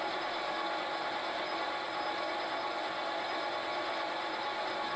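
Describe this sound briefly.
Small metal lathe running, its turning tool taking a steady cut along an aluminium piston blank to bring its outside diameter down to size. The motor and spindle whine and the cutting noise hold at an even level throughout.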